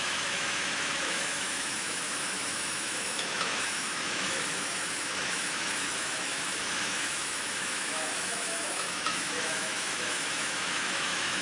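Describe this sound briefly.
A blacksmith's forge running with a loud, steady hiss.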